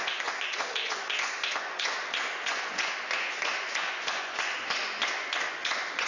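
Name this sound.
applause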